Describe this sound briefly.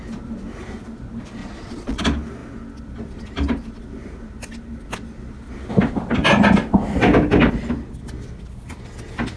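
Scattered knocks and handling noise.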